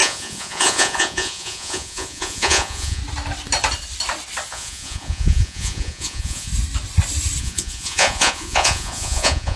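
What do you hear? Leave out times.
Metal dishes being washed by hand: a metal cup and pot clinking against an aluminium basin, with splashes of water, in many short irregular clinks.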